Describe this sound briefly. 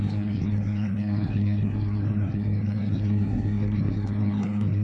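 A steady low mechanical hum with a constant pitch, like a running motor.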